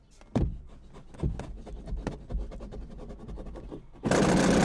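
Car seatbelt webbing being pulled out of its retractor: rubbing and scraping with a few knocks and light ticks. Near the end comes a loud rasping rush about a second long.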